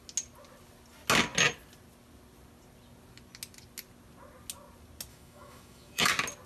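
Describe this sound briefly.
Metal hand tools clicking and clinking as a torque wrench with a socket extension is fitted and set on bolts.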